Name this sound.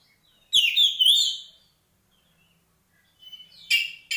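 magpie-robin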